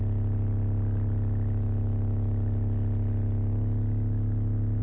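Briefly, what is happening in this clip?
Car audio system with seven subwoofers (a Skar 18-inch, two Toro 15s and four Toro 12s) heard from inside the car, playing loud, steady low bass test tones.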